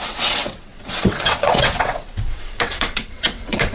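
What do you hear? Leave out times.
Metal clicks, clinks and scrapes as the chuck is worked loose with a bar tool and taken off the headstock of a wood lathe.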